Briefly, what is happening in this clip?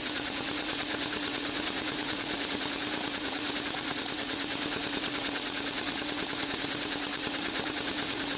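LEGO vacuum engine with caged roller bearings running fast on suction, making a rapid, even clatter.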